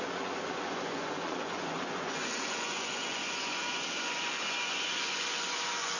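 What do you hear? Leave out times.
Frick 00 circular sawmill running: a steady mechanical drone of the power unit, spinning blade and carriage.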